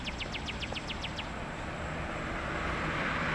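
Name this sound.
car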